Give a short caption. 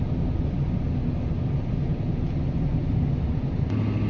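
Car or truck driving, heard from inside the cab: a steady low engine and road rumble.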